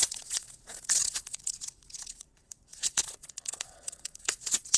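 Foil trading-card pack wrapper crinkling and tearing as a pack of 2019-20 SP Authentic hockey cards is ripped open by hand, in irregular spells of sharp crackling.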